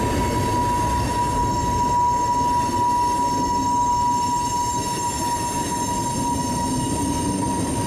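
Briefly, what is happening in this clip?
Freight cars of a mixed manifest train rolling past with a steady heavy rumble, their steel wheels squealing.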